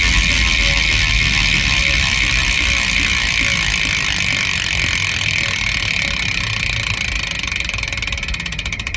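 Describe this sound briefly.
Cinema VX2 cassette hub's freewheel ratchet clicking as the spinning rear BMX wheel coasts.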